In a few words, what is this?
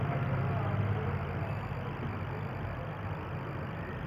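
background hum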